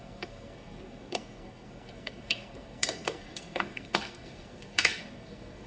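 Small sharp clicks and taps of a steel mosquito hemostat against the brackets and plastic teeth of a typodont while elastic power chain is fitted, irregular and several to the second around the middle, with a louder click about four and a half seconds in.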